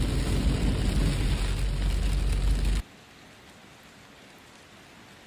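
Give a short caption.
Heavy rain pounding on a car, heard from inside the car as it drives, loud with a deep rumble.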